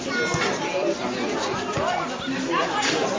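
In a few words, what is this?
crowd chatter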